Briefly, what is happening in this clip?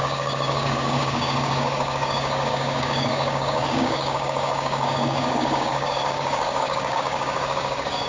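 Homemade iron-core axial flux pulse motor running steadily, with a rapid pulsing buzz over a steady low hum.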